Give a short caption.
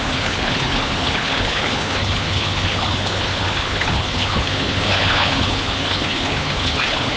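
Steady rain falling on garden plants and leaves, an even hiss.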